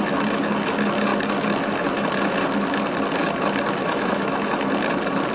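Jet airliner engines running with a steady, even drone and a constant low hum.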